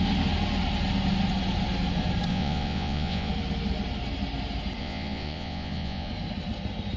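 Washing machine on its 1000 rpm spin cycle, heard from inside the drum: a dense, steady rumble that slowly eases in level, with a thin high whine that falls in pitch near the end.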